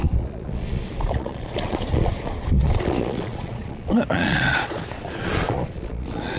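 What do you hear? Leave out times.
A hooked salmon thrashing and splashing at the surface beside a boat, with water slapping the hull in irregular surges.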